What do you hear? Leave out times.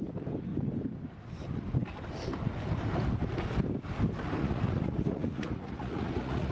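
Wind buffeting the microphone in a low, uneven rumble.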